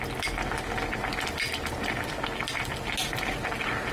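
A pot of cabbage doenjang soup bubbling at the boil, with fine crackling from the bubbles. Over it come a few sharp clicks and clinks of a spoon and a small glass bowl as broth is scooped out to taste for seasoning.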